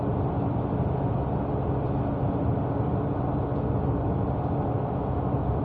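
Steady engine and road noise inside the cabin of a moving double-decker bus, a dense low rumble with a faint steady hum.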